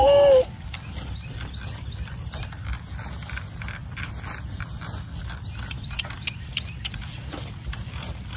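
Horse-drawn cart moving across a grass field: a quiet, steady low rumble with scattered light clicks and knocks from the cart and harness.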